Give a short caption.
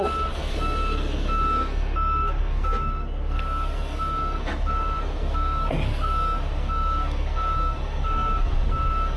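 A truck's reversing alarm beeping steadily over the low rumble of a heavy diesel engine, with cars passing close by several times.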